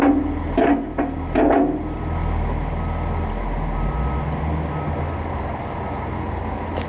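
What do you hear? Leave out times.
Heavy plow-and-sander dump truck's engine running as it backs up slowly, its backup alarm beeping on and off.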